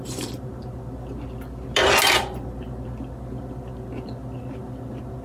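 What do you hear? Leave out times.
A person slurping pho rice noodles from chopsticks.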